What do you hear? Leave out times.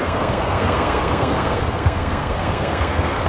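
Ocean surf.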